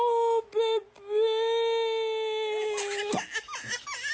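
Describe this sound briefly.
A horse's lips smacking and flapping at a carrot, a fast irregular run of wet clicks.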